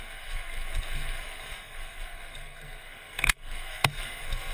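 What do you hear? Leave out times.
Downhill mountain bike running fast over a dirt and rock trail: a steady rumble of wind and tyres on the camera microphone.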